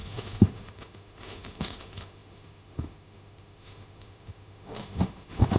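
Rustling and scratching on a fleece blanket as a British shorthair cat paws and pounces at a feather wand toy. The sound comes in short irregular bursts: a flurry at the start, another about one and a half seconds in, and a cluster near the end.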